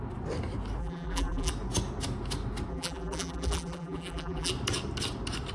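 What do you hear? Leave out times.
Small hard plastic clicks and scraping as the cold-shoe foot of an Ulanzi VL-49 LED video light is slid and worked into a cold-shoe mount on a phone-holder bracket.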